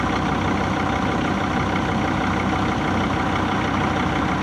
Sound effects > Vehicles
djeep idle
Diesel Jeep Grand Cherokee idling in a parking lot. Loops nicely. Recorded with my phone.
car, diesel, engine, idle, motor, vehicle